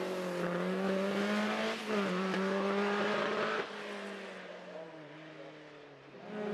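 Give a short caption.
A 2386cc air-cooled Volkswagen flat-four with twin Weber 48 IDF downdraught carburettors in a racing Beetle, revving hard.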